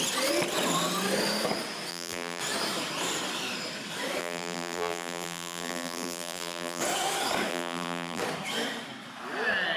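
R/C monster trucks racing across a concrete floor, their motors whining and rising and falling in pitch as they speed up and slow down.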